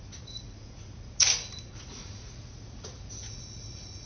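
DSLR camera shutter firing: one sharp click about one and a half seconds in, with fainter clicks before and after it. Near the end a faint, steady high-pitched whine sets in.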